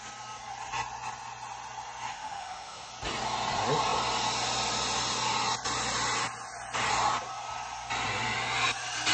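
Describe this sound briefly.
Handheld hair dryer blowing a steady rush of air.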